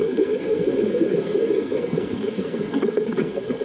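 Muffled underwater noise from a camera under the sea: a steady rush of water, with a sharp click at the start and two more close together about three seconds in.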